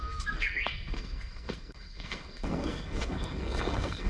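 Footsteps on a forest path with wild birds calling: a whistled call that rises in pitch about half a second in, then short high chirps near the end, over a thin steady high tone.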